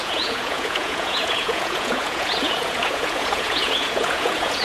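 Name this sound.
stream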